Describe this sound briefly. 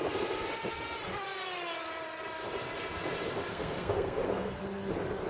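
Racing superbike engines at high revs passing trackside, the Suzuki GSX-R1000's inline-four among them.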